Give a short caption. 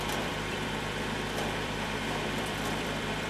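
Massey Ferguson 1020 tractor engine running steadily, driving a Hakki Pilke OH60 firewood processor.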